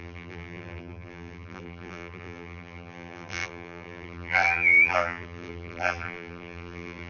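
Dog barking: three short barks about four to five and a half seconds in, the first with a short wavering high tone over it, after a single click.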